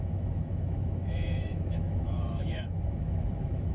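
Steady low drone of a truck's engine and tyres heard from inside the cab while cruising on a highway.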